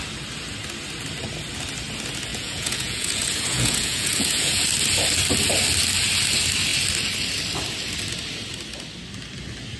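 N-gauge model train running past on the track: a fine hissing rattle of wheels on rail that swells over a few seconds and then fades away, with a few light clicks.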